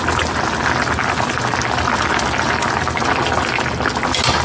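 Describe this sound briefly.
Yogurt-and-potato curry bubbling at a boil in a steel pan, a steady simmering sound. A metal slotted spoon stirs it, clinking sharply against the pan a few times.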